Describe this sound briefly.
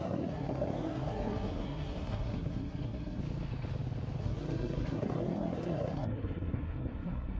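Off-road motorcycle engine running while riding, its revs rising and falling, over a steady low rumble.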